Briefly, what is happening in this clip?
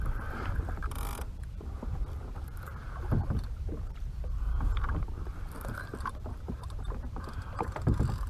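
Water lapping against an Old Town Sportsman kayak's plastic hull, with a steady low wind rumble on the microphone and scattered clicks and knocks of fishing gear on the boat.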